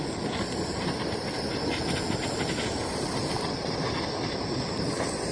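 Small handheld torch burning with a steady hissing flame while heating heat-shrink tubing over crimped wire connectors; the flame cuts off suddenly at the end.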